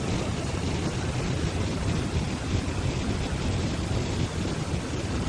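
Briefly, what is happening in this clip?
Steady rushing of a river's rapids and waterfall, a constant, deep, even roar of water with no breaks.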